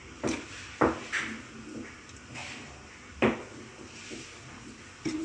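About five sharp knocks and clinks of a plate and hand against a stainless-steel steamer pot as pieces of butter are dropped onto steamed vermicelli and worked in by hand.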